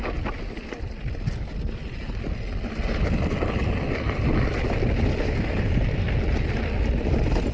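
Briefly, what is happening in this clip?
Wind rushing over the microphone as a mountain bike rolls down a rough, rocky dirt track, with short knocks and rattles from the bike over the stones.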